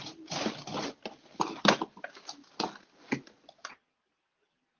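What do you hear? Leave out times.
Handling noise: irregular rustling, clicks and knocks of a device being fiddled with close to its microphone.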